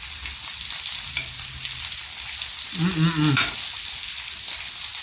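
Food sizzling on a hot Blackstone flat-top griddle: a steady crackling hiss. A man's brief voiced sound breaks in about three seconds in.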